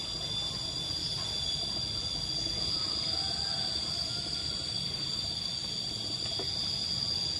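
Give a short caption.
Steady, shrill insect drone: several high tones held at once without a break.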